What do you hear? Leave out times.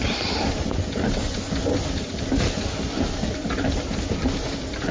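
Airhot treadmill running at a slow walking speed: a faint low hum of motor and belt under soft footfalls.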